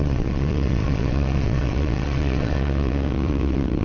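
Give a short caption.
Motocross dirt bike engine running under way, its pitch rising and falling over and over as the throttle opens and closes.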